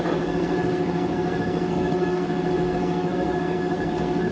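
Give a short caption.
Diesel-electric locomotive engines idling: a steady drone with several held humming tones.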